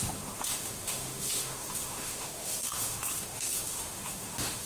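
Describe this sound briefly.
Close-up eating sounds: a person chewing rice and vegetables with crunches and wet mouth clicks, and fingers mixing rice on a steel plate. Many short clicks and smacks run all through.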